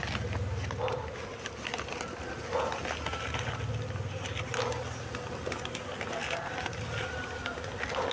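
A crowded honeybee colony buzzing steadily, with short crackling rustles of a plastic sheet as hands work through the bee-covered comb.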